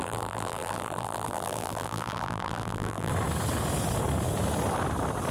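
Steady rushing noise of a motorboat under way: engine drone mixed with wind buffeting the microphone.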